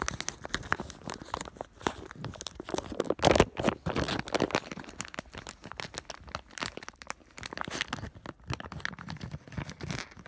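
Plastic packaging crinkling and tearing as a small bag holding a metal multi-size socket is worked open by hand, with a dense run of crackles that thins out near the end. A single sharp knock near the end.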